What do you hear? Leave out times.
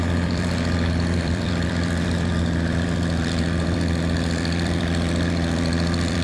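Antique tractor engine running loud and steady, holding one constant engine speed with no revving.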